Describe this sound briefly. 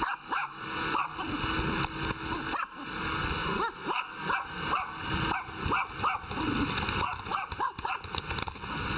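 Small dog barking and yipping again and again, over a steady noise.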